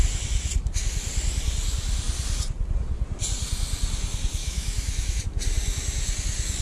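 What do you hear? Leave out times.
Aerosol spray-paint can spraying.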